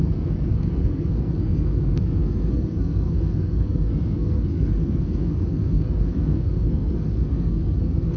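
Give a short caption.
Steady cabin rumble of an Airbus A320-214 on final approach with flaps extended, heard from a window seat over the wing: CFM56 engine and airflow noise with a faint steady hum through it.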